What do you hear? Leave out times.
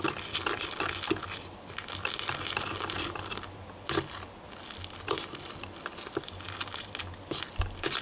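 Thick white slime stirred and folded with a small wooden stick in a small glass bowl.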